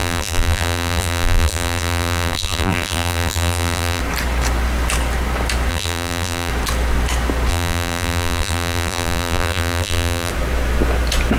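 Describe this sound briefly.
Close-miked chewing of a fish cake with rice cake inside, a dense, hard-to-swallow mouthful.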